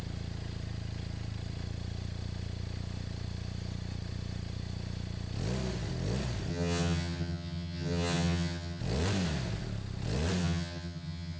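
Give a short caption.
Benelli Leoncino 500 Trail's 500 cc parallel-twin engine idling steadily just after being started, heard at its twin-outlet silencer.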